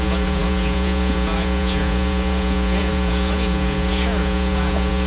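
Steady electrical mains hum, with a few faint scattered ticks and rustles.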